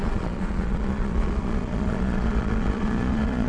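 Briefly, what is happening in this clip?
Motorcycle engine running at riding speed.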